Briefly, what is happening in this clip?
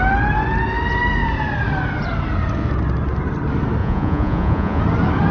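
Street traffic with car engines passing at cruising speed.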